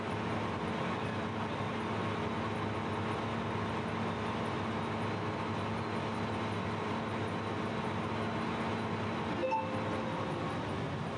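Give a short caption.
Sand barge's unloading machinery running steadily.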